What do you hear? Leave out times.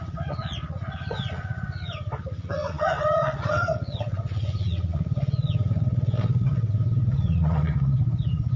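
Chickens calling.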